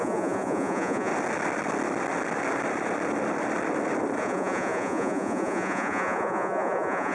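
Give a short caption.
Steady rushing noise of travel along a snowy trail, with a faint steady hum underneath.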